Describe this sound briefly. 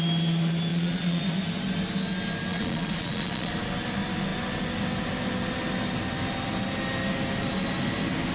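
Bell 206 JetRanger's Allison 250 turboshaft spooling up on the ground, its turbine whine climbing steadily in pitch.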